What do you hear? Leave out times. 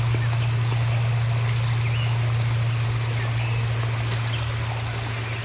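Water of a small creek flowing, with a few faint high bird chirps and a steady low hum underneath.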